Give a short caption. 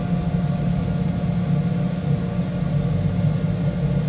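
Steady hum from a DIY CNC router's closed-loop servo stepper motors as the Z axis jogs the spindle down.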